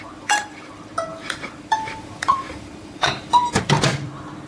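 A metal spoon clinking against a ceramic bowl while stirring chopped boiled egg and onion: irregular sharp taps, each ringing briefly, with a heavier knock about three and a half seconds in. A faint steady hum lies underneath.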